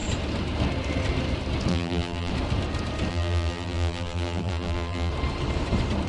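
Steady in-car road noise from a car at motorway speed on a rain-soaked road: a constant low rumble of engine and tyres with the hiss of tyre spray and rain.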